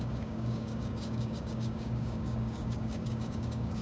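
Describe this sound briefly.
Foam brush applying wood stain to a sanded Woodfill 3D print.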